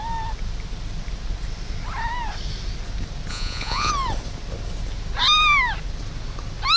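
Newborn kitten mewing: six high, arching cries about a second and a half apart, growing louder, the fifth the loudest.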